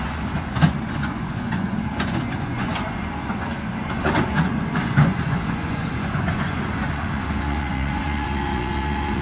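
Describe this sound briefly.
Yutong YT210.8 crawler excavator's diesel engine running steadily as it digs and dumps gravel, with a few sharp knocks from the bucket and stones.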